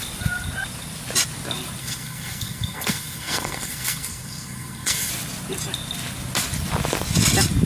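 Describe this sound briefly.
Metal hoe blade chopping into dry earth.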